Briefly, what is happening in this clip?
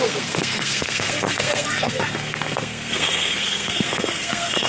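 Small waterfall splashing onto rocks close by: a steady rush of falling water broken by many sharp droplet splashes.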